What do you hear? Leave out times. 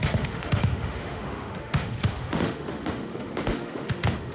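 Aerial fireworks going off: a long, irregular run of sharp bangs and cracks from bursting shells.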